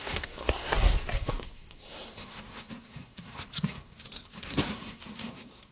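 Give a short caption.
Split firewood being loaded into a small metal wood stove: irregular wooden knocks and scrapes against the firebox.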